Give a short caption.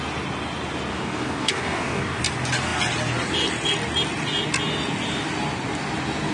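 Samosas sizzling as they deep-fry in a karahi of hot oil, with street traffic and vehicle engines running close by and voices in the background.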